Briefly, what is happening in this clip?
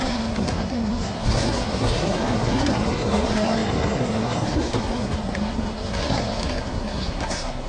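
Marshall-bodied Dennis Dart single-deck bus's diesel engine heard on board, pulling away.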